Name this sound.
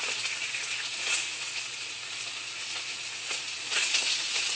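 frying food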